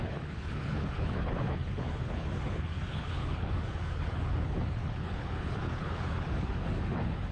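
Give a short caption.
Wind buffeting the microphone of a camera riding on a moving motor scooter, over a steady low rumble of the scooter and the traffic around it.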